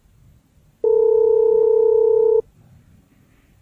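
Long, steady beep tones from a BLUEBOX20 encryption headset as it switches a call into encrypt mode: the end of one beep right at the start, then a second beep about a second and a half long starting nearly a second in.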